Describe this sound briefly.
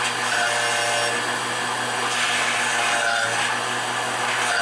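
Makita 18V cordless angle grinder grinding steel held in locking pliers.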